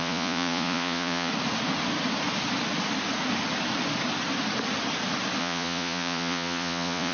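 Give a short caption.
Ocean surf breaking and washing in over the shallows: a steady, even rush of water with no single breaker standing out.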